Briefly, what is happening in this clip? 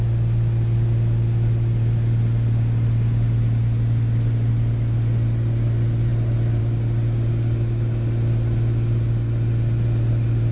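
Cabin drone of a Cessna 402's twin piston engines and propellers in cruise flight: a loud, steady, deep hum that holds an even pitch throughout.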